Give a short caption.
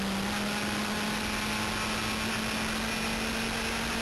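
Twin 100cc two-stroke engines of a B-Stock laydown enduro kart running hard at high revs, heard loud from on board.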